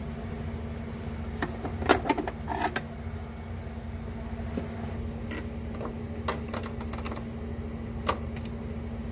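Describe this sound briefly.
Scattered light metallic clicks and knocks as the clutch master cylinder and clutch line are worked into position by hand under the brake master cylinder.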